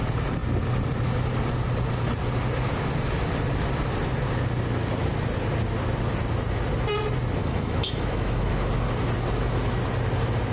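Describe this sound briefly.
Scania K410CB bus driving on the road, heard from close behind: a steady low engine drone over road and tyre noise.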